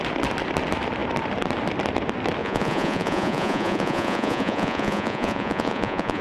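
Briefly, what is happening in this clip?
Aerial fireworks going off in a dense, continuous barrage of bangs and crackling.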